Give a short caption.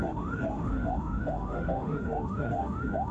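Ambulance siren on a fast yelp, heard from inside the ambulance over its engine and road noise.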